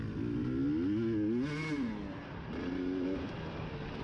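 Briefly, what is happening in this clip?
Dirt bike engine being raced off-road.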